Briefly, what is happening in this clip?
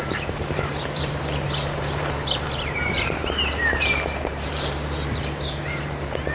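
Birdsong outdoors: many short chirps and whistles from several small birds, scattered throughout.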